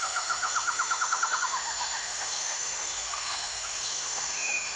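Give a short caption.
Outdoor ambience of birds calling over a steady, high insect drone: scattered short whistled calls.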